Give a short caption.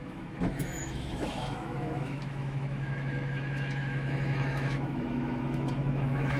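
New Holland T7 tractor engine running steadily under load, heard from inside the cab, with a few sharp clicks over it.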